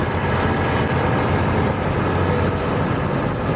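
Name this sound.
construction machinery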